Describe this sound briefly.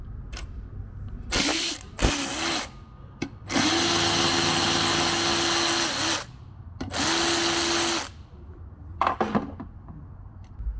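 Cordless electric ratchet with a 10 mm socket running in about five bursts.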